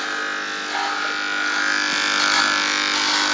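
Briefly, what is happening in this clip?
Electric dog clippers buzzing steadily as they cut through a dog's coat, the level rising and dipping slightly as the blades move through the fur.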